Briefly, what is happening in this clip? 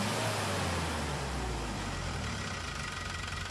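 Hino Dutro truck's diesel engine running with its injection pump freshly adjusted.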